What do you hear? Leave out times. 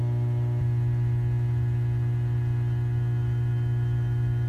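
A steady low hum with a stack of fainter higher tones above it, unchanging throughout.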